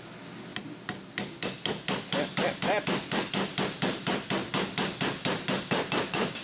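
Hammer tapping on a steel bearing race used as a driver, seating a metal-clad pinion seal into the differential case's nose. Two separate taps come first, then steady quick strikes at about four a second, each with a short metallic ring.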